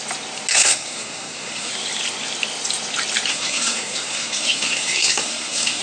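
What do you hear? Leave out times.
Kitchen prep sounds.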